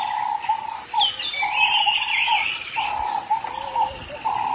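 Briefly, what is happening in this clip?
Evening bush chorus.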